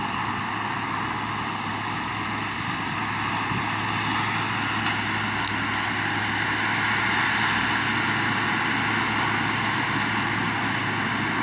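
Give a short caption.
Sugarcane harvester's diesel engine running steadily under load as the machine cuts through standing cane.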